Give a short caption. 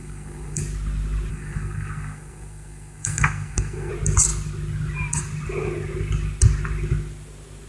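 A fingertip tapping and rubbing on a tablet touchscreen while drawing. There are irregular sharp clicks, about a dozen, with faint swishing between them.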